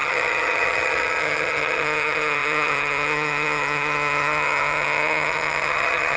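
Suzuki GSX-R750 K6 inline-four sport-bike engine running hard, heard from a camera mounted on the bike. Its pitch falls gently through the first half, then rises again near the end as the revs build.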